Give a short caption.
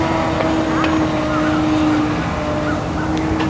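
Electric motor and propeller of a small RC trainer plane, a HobbyZone Mini Apprentice, humming steadily at one pitch as it flies overhead.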